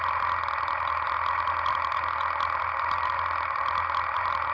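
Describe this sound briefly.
Suzuki Inazuma 750's inline-four engine idling steadily at a standstill, its carburettors freshly adjusted.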